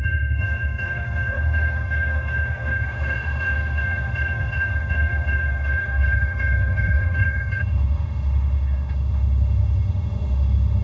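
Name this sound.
diesel locomotive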